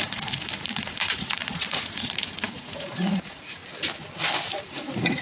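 A burning heap of dry straw crackling, with many small, irregular pops and snaps, faint.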